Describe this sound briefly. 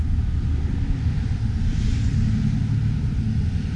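A steady low rumble.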